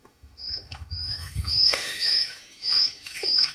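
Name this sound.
cricket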